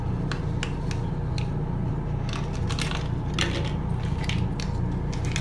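Kool-Aid drink-mix packet crinkling and tapping as the powder is shaken out over a wet shirt: scattered soft crackles and ticks, thicker from about halfway on, over a steady low hum.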